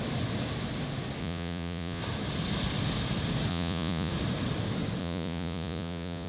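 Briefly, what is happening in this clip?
Sea surf.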